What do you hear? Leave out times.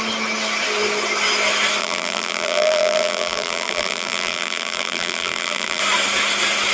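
Countertop electric blender's small grinder jar running steadily, grinding peanuts into peanut butter: an even motor whir with a low hum.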